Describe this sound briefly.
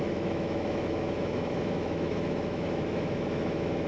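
Piper PA-28-180 Cherokee's four-cylinder Lycoming O-360 engine and propeller droning steadily in flight, heard inside the cockpit; the pitch and level hold constant.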